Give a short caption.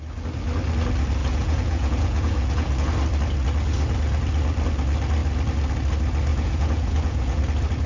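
Dragster engine running with a steady low rumble.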